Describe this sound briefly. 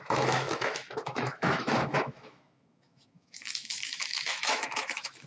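A cardboard trading-card box being opened and the card packs inside handled and torn open: many short, irregular rustles and rips of paper and wrapper.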